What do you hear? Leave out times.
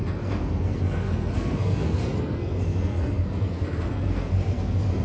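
Double-stack intermodal well cars of a freight train rolling past: a steady low rumble of steel wheels on rail, with scattered clicks from the wheels over the rail joints.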